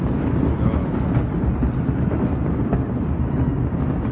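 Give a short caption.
Many distant fireworks going off at once, a continuous rumble of overlapping bangs and crackles.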